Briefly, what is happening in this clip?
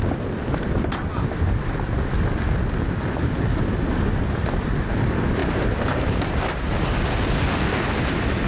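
Wind buffeting the microphone over the rush of water and waves along the hull of an IMX 40 sailing yacht moving fast under sail through a choppy sea, with a few faint clicks.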